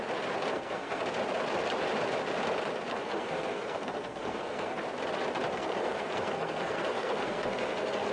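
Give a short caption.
Steady rain falling on the roof and windshield of a 1974 Valiant, heard from inside the car's cabin as an even hiss dotted with many separate drop hits.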